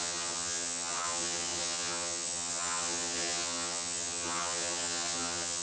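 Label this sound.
rowing machine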